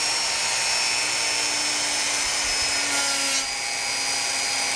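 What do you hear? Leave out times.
Rotary tool with an abrasive cut-off disc cutting through a brass tube: a loud, steady high whine over the hiss of cutting.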